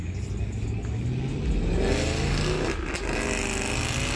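A car accelerating hard past, its engine revving up in pitch, breaking off about three seconds in and climbing again.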